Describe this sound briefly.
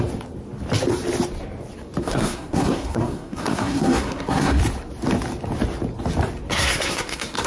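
Rustling and crinkling of things being packed into a canvas tote bag: a neck pillow, a hardback book and a fabric pouch are pushed in, with soft knocks against the bag.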